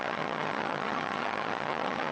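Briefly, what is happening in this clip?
Sky Surfer RC glider's electric motor and pusher propeller whining at steady throttle, with a rush of air past the onboard camera.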